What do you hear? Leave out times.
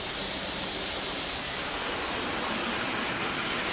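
Car wash spray arch drenching the car with water, heard from inside the cabin as a loud, even rush of spray on the roof and glass.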